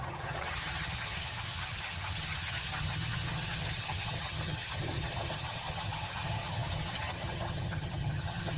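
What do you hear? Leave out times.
A sweet pumpkin puri (gharge) deep-frying in hot oil.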